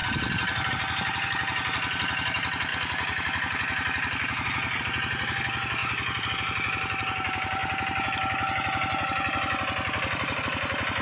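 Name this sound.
hand tractor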